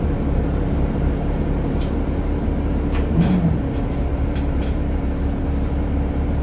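Isuzu Citiport 18 articulated bus engine running steadily at low revs, heard from inside the bus, with a few light clicks midway. Near the end the engine note steps up and gets louder as the bus starts to pull away.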